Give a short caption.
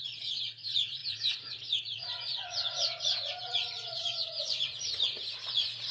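A brooder full of young chicks peeping without pause, a dense stream of high, falling chirps from many birds at once.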